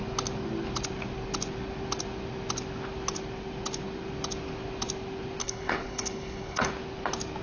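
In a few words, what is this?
flasher relay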